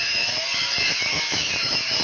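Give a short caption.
Electric angle grinder with a flap disc grinding the steel of a rebar sword blade.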